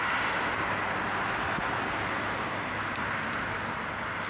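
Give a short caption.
Diesel engine of a Volvo EW140D wheeled excavator running steadily under load as it swings and lifts a flower planter.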